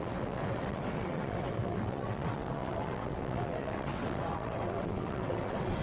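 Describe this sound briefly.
Busy gym room noise: a steady rumble with indistinct voices in the background.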